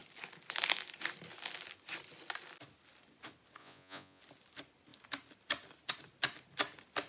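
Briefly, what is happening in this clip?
Clear glue slime packed with fishbowl beads being squeezed, stretched and pressed by hand, giving dense crackling pops and crunches from the beads.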